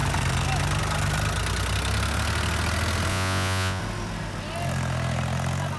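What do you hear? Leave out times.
Powertrac tractor's diesel engine revving hard under load as the tractor strains in deep mud.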